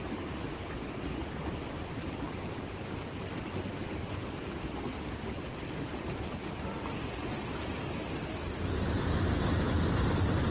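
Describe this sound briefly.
Fast-flowing rocky stream rushing over stones, a steady noise.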